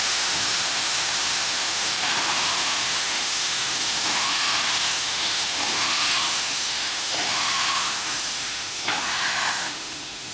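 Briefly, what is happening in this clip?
Water sizzling and steaming on the hot steel of a Camp Chef flat top griddle, with a metal scraper pushed across the plate in repeated strokes.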